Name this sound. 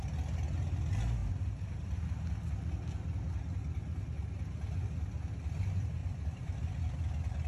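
car engine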